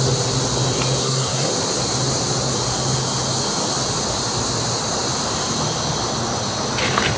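Steady high-pitched chirping of an evening insect chorus, crickets among them. A low hum fades out about halfway through, and a few short knocks come near the end.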